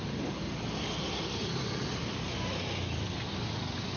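Motor scooters riding past close by, their small engines running steadily over a constant hum of street traffic.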